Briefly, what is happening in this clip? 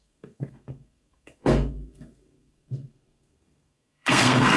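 Countertop blender running at full speed, churning small soft balls in liquid, with a steady hum under the churning.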